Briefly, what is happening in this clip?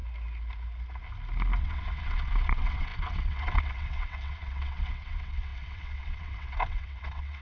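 Car driving over loose gravel, heard from underneath its body: a steady low rumble with wind on the microphone and stones ticking against the underside.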